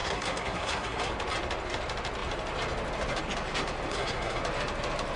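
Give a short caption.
Ore-mill machinery running: a steady low mechanical rumble with crushed rock rattling and knocking through it in many irregular sharp clicks.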